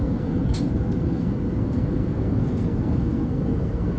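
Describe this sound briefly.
Steady cabin drone of an Airbus A330neo taxiing, its Rolls-Royce Trent 7000 engines at low power, with a constant hum tone in it and background voices in the cabin.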